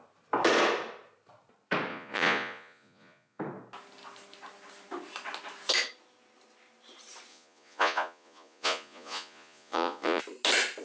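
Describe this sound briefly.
Hard plywood strips knocked and set down on a wooden workbench.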